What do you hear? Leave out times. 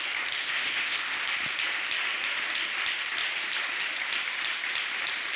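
Audience applauding.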